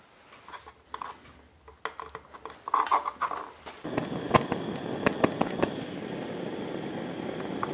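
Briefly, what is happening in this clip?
Utility knife blade cutting through soft modelling clay on a wooden bench, and clay being pressed into place around a thin metal part: scattered soft clicks and taps.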